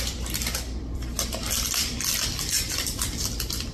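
Foil wrapper of a Magic: The Gathering booster pack crinkling and tearing as it is opened by hand: a run of short crackles, with a sharper one about two seconds in.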